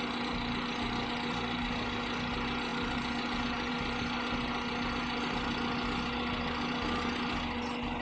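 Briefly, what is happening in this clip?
Daihatsu Taruna EFI four-cylinder engine idling steadily at about 800 rpm with an even, unchanging hum.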